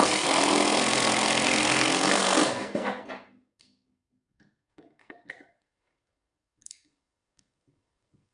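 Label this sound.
impact driver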